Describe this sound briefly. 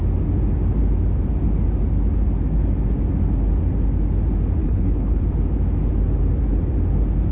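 Steady cabin noise inside an Airbus A320 in flight: the engines and airflow heard through the fuselage as an even, low rumble.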